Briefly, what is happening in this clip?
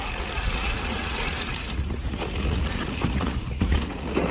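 Electric mountain bike mid-drive motors whining while pedalled at high cadence on a trail, heard from the bike with wind and trail rumble. First a Rocky Mountain Dyname 3.0 motor, louder with heavy rumble.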